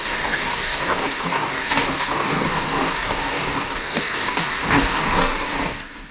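Electric mountain bike rolling down a dirt trail: the rear freehub ratchet clicks as the rider coasts, over tyre and frame rattle. A couple of louder knocks come about four and a half seconds in, and it goes quieter near the end.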